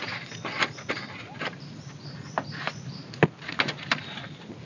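A disposable lighter struck again and again, a sharp click every half second to second, as it is worked to light a fire-starter block. A faint high chirping runs through the middle.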